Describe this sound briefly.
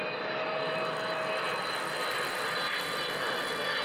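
Jet engines of a twin-engine airliner on approach with landing gear down, a dense rumble with a steady whine that grows gradually louder as the plane comes closer.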